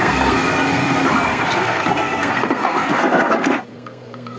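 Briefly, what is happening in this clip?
LiuGong ZL50CN wheel loader working a rock pile: its engine running under load while rocks clatter and grind against the steel bucket.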